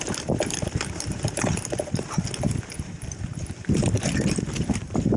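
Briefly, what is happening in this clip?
A gravel bike rattling and knocking as it rides over a rough, rutted dirt track, with a steady low rumble of tyres and wind under the irregular knocks.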